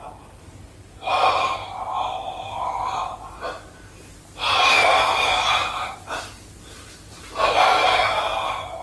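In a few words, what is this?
breathing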